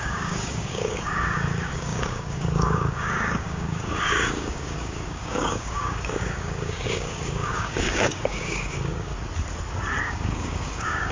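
Cat purring faintly while being stroked, with a couple of sharp clicks about eight seconds in.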